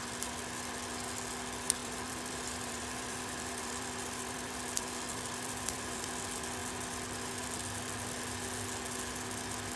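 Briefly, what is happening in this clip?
HotTop 2K+ home coffee roaster running with freshly roasted beans in its cooling tray. It starts as a clicking rattle over a high whir.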